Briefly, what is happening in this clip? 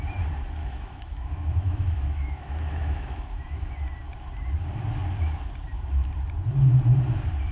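Wind buffeting an action camera's microphone during a fast powder-ski descent: a loud, uneven low rumble, with the rush of skis and spraying snow underneath.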